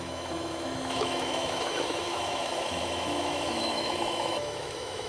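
Handheld electric mixer running with a steady high whine as its beaters whip cream in a bowl, easing slightly near the end.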